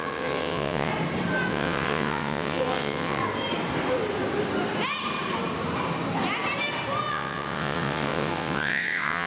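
Many children playing and chattering, a steady din of overlapping young voices, with a child's high-pitched call near the end.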